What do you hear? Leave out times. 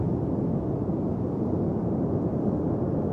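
Ocean surf breaking on a beach: a steady, even rumbling wash of waves.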